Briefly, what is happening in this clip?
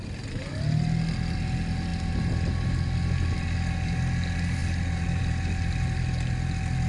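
Brand-new Mercury 15 hp Pro Kicker four-stroke outboard running in gear during break-in, pushing the boat along.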